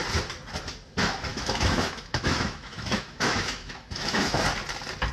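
Cardboard packing being pulled out of a shipping box and handled, with irregular rustling, scraping and crackling and a few sharper knocks.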